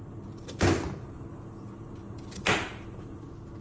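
Chef's knife cutting through a vegetable and striking a plastic cutting board twice, each cut a sharp knock, about two seconds apart.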